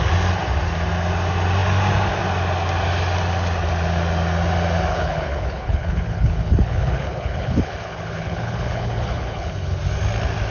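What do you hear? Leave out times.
Off-road 4x4 pickup's engine running under load as it pushes through tall grass, revving up and easing off in steps.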